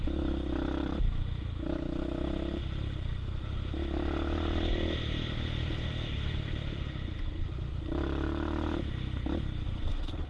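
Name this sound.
motorcycle engine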